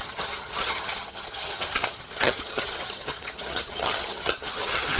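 Thin clear plastic bag crinkling as it is handled and pulled open, with irregular sharp crackles.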